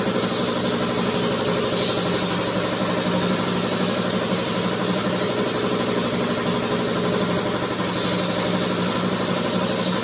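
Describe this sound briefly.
Air compressor running steadily, a constant mechanical hum, with a hiss of compressed air that swells and fades a few times.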